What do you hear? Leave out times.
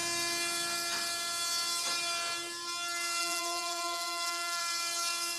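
CNC router spindle running with a steady high whine while its bit carves a relief pattern into a wooden door panel, with a hiss of cutting over it.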